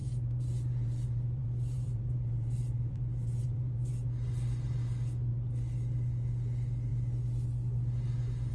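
Safety razor scraping through lathered stubble on the neck in repeated short strokes, each a brief scratchy rasp. A steady low hum runs underneath throughout.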